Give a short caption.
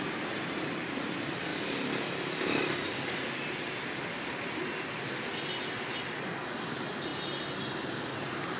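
Steady city street traffic noise from motorbikes and a bus, a dense wash of engines and tyres.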